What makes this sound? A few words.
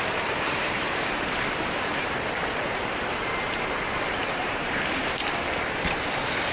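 rain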